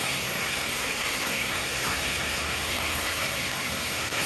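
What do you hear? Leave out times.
Steady hiss of water.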